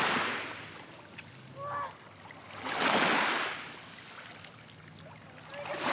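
Small waves washing onto a stony lakeshore: three swells of water about three seconds apart. A short pitched note sounds about one and a half seconds in.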